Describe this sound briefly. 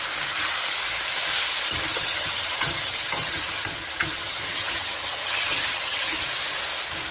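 Par-boiled meat pieces frying in hot oil in a metal kadai, a steady sizzle as the meat's water cooks off, easing a little over time. Occasional sharp clicks and scrapes come from a perforated metal spatula stirring against the pan.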